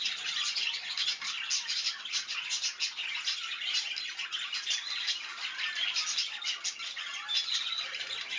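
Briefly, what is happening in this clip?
A flock of budgerigars chattering: a dense, continuous mix of chirps and sharp clicks, with a few short rising whistles.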